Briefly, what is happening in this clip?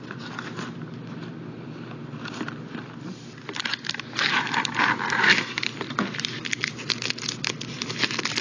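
Pocky box and its foil inner pouch being opened by hand: crinkling and tearing of the wrapper.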